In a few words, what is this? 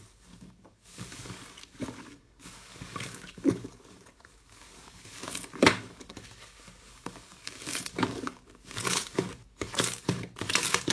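slime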